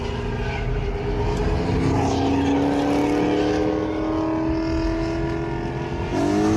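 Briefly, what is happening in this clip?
Car engine heard from inside the cabin, revving and pulling hard.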